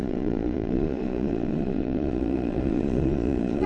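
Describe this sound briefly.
An R160 subway car running through a tunnel, heard from inside the car as a steady rumble.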